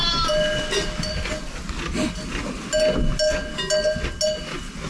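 A goat bleats once at the start. Then a small livestock bell on the flock rings in short strikes, several times between about three and four and a half seconds in.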